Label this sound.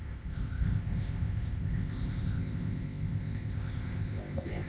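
engine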